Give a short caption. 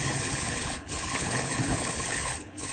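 Wood lathe running, with the rasping of wood being cut away on the spinning piece and a steady whine from the machine.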